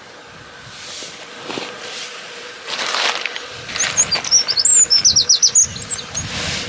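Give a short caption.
A small bird calling.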